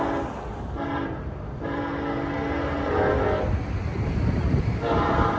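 Kansas City Southern diesel locomotive's air horn sounding a series of long and short blasts, a chord of steady tones, over the low rumble of the train.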